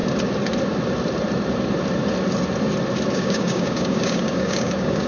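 Steady, even hum of a car idling, heard from inside the cabin.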